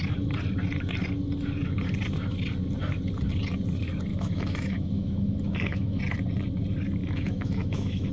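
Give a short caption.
A farm cat chewing and biting into a chick it is eating, a run of irregular short crunching clicks, over a steady low hum.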